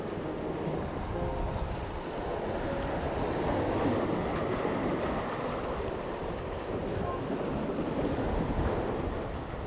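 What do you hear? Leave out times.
Sea waves breaking and washing over a rocky shore, with wind buffeting the microphone.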